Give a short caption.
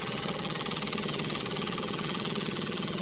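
The engine of a turtle tiller (a floating hand tractor) running steadily under load as it tills a flooded rice paddy.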